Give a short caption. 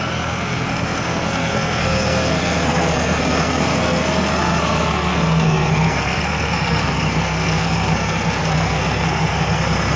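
Massey Ferguson 385 tractor's diesel engine working as its front blade pushes soil.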